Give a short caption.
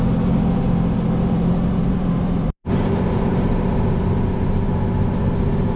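Bus engine and road noise droning steadily inside a moving bus.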